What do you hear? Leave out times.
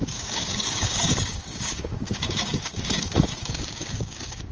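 Hand-held turning gouge cutting a spinning wooden vase blank on a benchtop wood lathe: a steady hissing shear of wood with the lathe running underneath, broken by several brief pauses where the cut drops out.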